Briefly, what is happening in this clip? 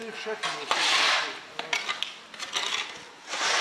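Metallic clinking and scraping of scrap being handled.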